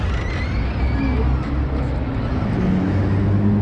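Low street-traffic rumble, with a car engine's note rising in pitch near the end as it accelerates.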